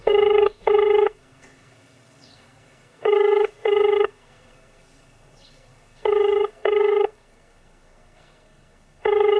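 Telephone ringback tone, the ringing a caller hears while waiting for an answer: three double rings about three seconds apart, then a single ring near the end.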